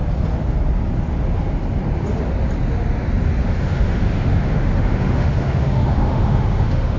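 Steady low rumble of a vehicle running, after an abrupt drop in loudness a moment in.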